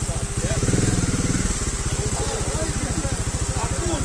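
Trials motorcycle engine idling with a steady, rapid beat, a little fuller for a moment about a second in.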